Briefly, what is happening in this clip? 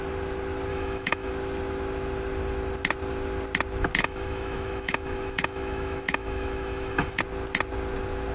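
Computer mouse clicks: about eighteen sharp single clicks at irregular intervals, over a steady low hum.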